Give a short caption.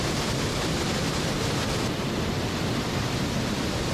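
Waterfall rushing: a steady, loud wash of falling water.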